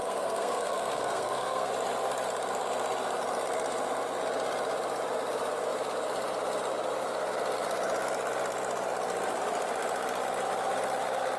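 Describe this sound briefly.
Mahindra tractor's diesel engine running steadily under load with a clattering knock, as the cage wheels churn the tractor through a flooded paddy during puddling.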